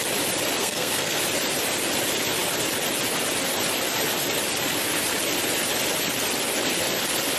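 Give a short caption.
Waterfall and river rapids rushing steadily, white water pouring and splashing over rocks.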